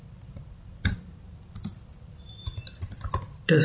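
Computer keyboard keys clicking: a few scattered key presses, then a quick run of keystrokes about three seconds in.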